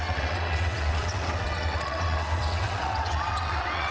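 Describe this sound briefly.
Basketball game play: the ball bouncing on the court and sneakers squeaking in short glides, over voices and a steady low rumble.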